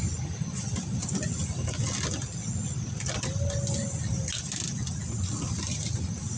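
A fishing rod being handled and lifted from its rest: a few light clicks and one sharp knock about four and a half seconds in, over a low steady rumble.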